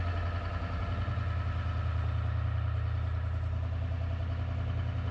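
Vehicle engine idling steadily with a deep, even low drone.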